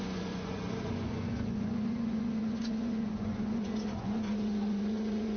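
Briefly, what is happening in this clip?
1967 Shelby GT350's 289 V8 racing under hard throttle, heard from inside the cabin, its pitch climbing and dropping again and again through gear changes and corners. Tyres hiss on the loose gravel road underneath.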